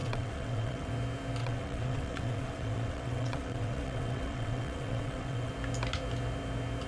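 Scattered clicks of a computer mouse and keyboard, a second or so apart, with a small cluster about six seconds in, over a steady low electrical hum.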